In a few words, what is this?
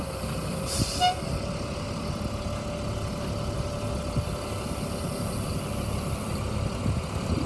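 truck engine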